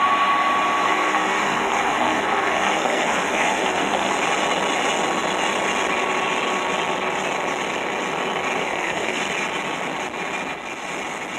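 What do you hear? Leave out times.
Jet airliner engines running with a steady whine, heard played back through a screen's speaker.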